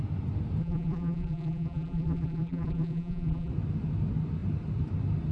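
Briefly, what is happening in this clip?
John Deere 8370RT tractor heard from inside its cab, its engine running steadily under load as the PTO drives the grain cart's unloading auger, which pours wheat into a semi trailer. A low, even drone.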